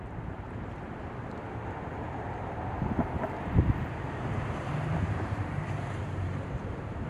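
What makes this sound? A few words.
wind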